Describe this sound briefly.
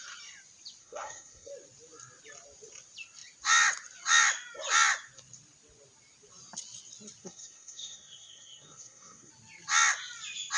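A crow cawing: three harsh caws in quick succession.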